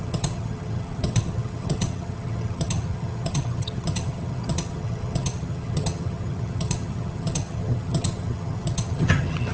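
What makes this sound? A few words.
computer mouse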